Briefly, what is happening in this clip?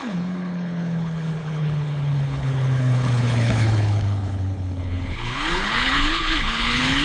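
Yamaha FZR1000 sport bike's inline-four engine heard from the bike while riding.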